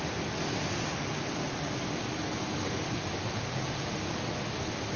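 The Rain Vortex, a tall indoor waterfall, pouring steadily into its basin: a constant, even rush of falling water.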